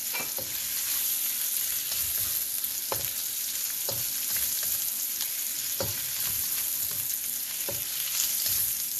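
Sliced sausage, fish cake and garlic sizzling in hot oil in a wok, with a spatula stirring and scraping them against the wok in short strokes every second or so.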